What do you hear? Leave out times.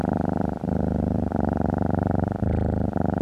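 A cat purring close up.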